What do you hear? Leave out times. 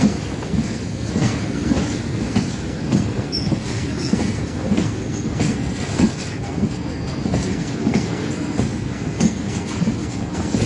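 Fully loaded Indian Railways BOXN open freight wagons rolling past at slow speed: a steady rumble of steel wheels on rail, with repeated knocks as the wheels cross rail joints.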